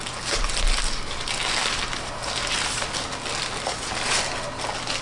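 Plastic wrapping crinkling and crackling in the hands as a log of goat cheese is peeled out of it.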